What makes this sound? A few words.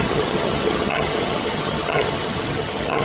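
ticking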